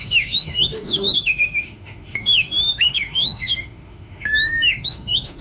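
Caged white-rumped shama (murai batu) singing: loud, varied whistled phrases that sweep up and down, in three runs broken by short pauses about two seconds and four seconds in.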